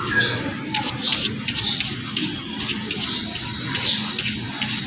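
Paintbrush loaded with gouache brushing and scratching across paper in short, irregular strokes.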